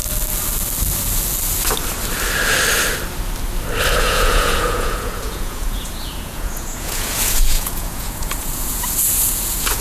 Match smoking
Striking a match, lighting a cigarette and smoking it.